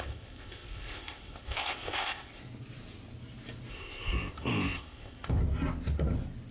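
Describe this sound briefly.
Sharp plastic clicks and light knocks as an RC truck's wheel is handled and pushed onto its hex hub.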